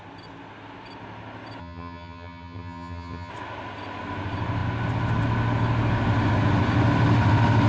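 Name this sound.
diesel locomotive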